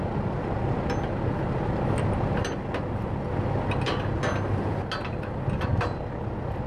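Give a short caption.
Open-end steel wrench clinking against a bolt and nut as it is turned on the tine-bar bearing of a Massey Ferguson Model 25 hay rake. The clicks come in irregular bunches over a steady background rumble.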